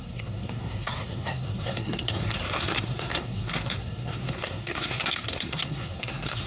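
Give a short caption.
Insects chirping steadily in a high, continuous drone, with frequent crackling clicks scattered throughout.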